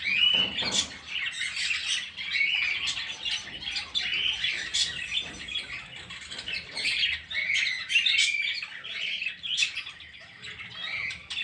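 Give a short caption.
A flock of budgerigars chattering: a dense, unbroken stream of short chirps, warbles and squawks.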